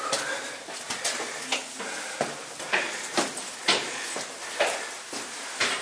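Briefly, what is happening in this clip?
Footsteps climbing steep stone steps.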